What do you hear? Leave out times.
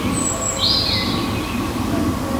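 A songbird singing short phrases of bright whistled notes.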